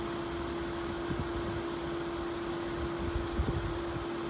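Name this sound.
car engine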